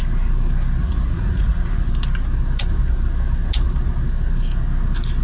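Ford Focus 1.0 EcoBoost three-cylinder turbo petrol engine idling steadily at just under 1000 rpm, heard from inside the cabin. A few sharp clicks sound over it, the loudest in the middle.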